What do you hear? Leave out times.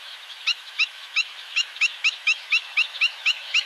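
Black-winged stilts calling with sharp, yapping notes.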